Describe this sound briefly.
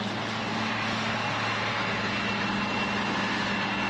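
John Deere four-wheel-drive articulated tractor's diesel engine running steadily under load, pulling a disc tillage implement through the soil; it grows louder as it passes close, fades a little.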